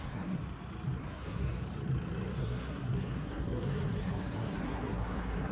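A car's engine running close by as the car moves slowly alongside, a steady low rumble that gets heavier in the last second or two.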